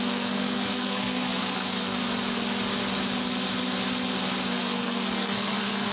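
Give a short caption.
Hexacopter's six electric motors and propellers whining steadily in flight.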